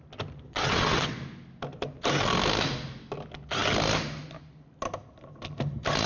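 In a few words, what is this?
impact gun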